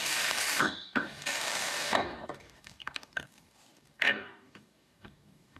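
Water poured into a hot pan of pan-fried dumplings hisses and sizzles loudly as it turns to steam, in two bursts of about a second each. Light clicks follow, then a single sharp clink of dishware about four and a half seconds in.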